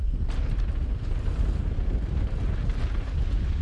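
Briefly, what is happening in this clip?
Wind rushing over a helmet-mounted GoPro HERO4's microphone on a fast downhill mountain bike run: a loud, steady, low rumble, with the tyres and bike rattling over loose dirt mixed in.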